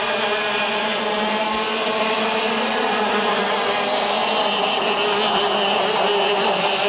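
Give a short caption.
Several two-stroke racing kart engines running hard at once, a continuous engine whine with several notes whose pitches drift slightly as the karts pass.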